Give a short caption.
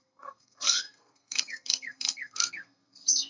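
Nias hill myna calling loudly.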